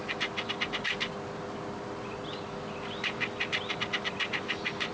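Eurasian magpie chattering: two rattles of rapid harsh notes, about seven a second, the first ending about a second in and the second starting about three seconds in.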